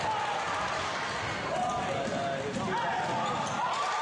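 Basketball dribbled on a hardwood gym floor during a fast break, with voices of players and spectators calling out in the hall.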